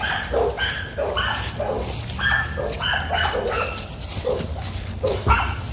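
American Pit Bull Terrier puppy barking in a rapid run of short, high-pitched yips, about two to three a second, with a couple of brief pauses.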